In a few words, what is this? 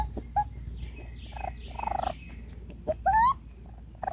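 raccoon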